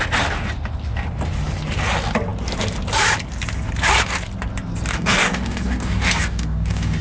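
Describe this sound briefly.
Irregular crackling, crunching and scraping from an AC hose in corrugated plastic split-loom tubing being pulled and worked free by gloved hands, over a steady low rumble.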